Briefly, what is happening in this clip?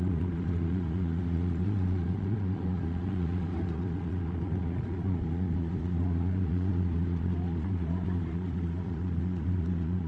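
Combine harvester's diesel engine running steadily.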